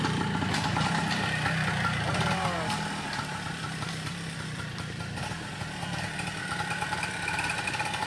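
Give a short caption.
Trials motorcycle engine revving up and falling back in short throttle bursts, again and again, as it is ridden slowly over rocks and roots. In between it drops back near idle.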